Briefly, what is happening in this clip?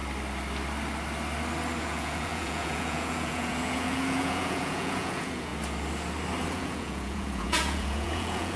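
Tanker truck's diesel engine running steadily under load as the truck climbs a steep, wet hairpin bend, over a broad hiss.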